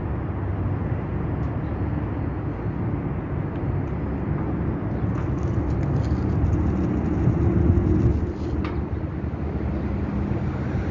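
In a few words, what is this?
city ambience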